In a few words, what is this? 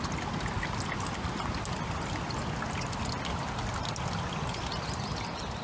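stream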